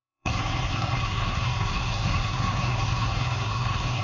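418cc single-cylinder air-cooled diesel engine running steadily on its first run, with an even, fast pulsing beat. The sound starts abruptly about half a second in, after silence.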